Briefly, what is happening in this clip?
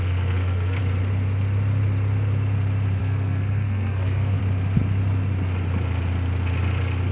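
A vehicle engine idling steadily with a low hum.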